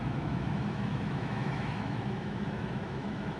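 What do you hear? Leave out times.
Jet engines of a small rear-engined trijet running at takeoff power as it rolls down the runway and lifts off.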